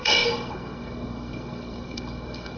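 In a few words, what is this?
dishes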